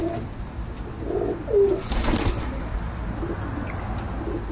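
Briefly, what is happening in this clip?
Kamagar pigeons cooing over and over in a loft.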